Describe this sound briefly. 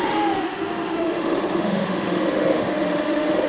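A gas chainsaw's small two-stroke engine running steadily.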